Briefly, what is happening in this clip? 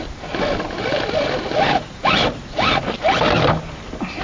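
Axial SCX10 RC rock crawler climbing over boulders: its electric motor and gears whir in short, irregular bursts as the throttle is worked.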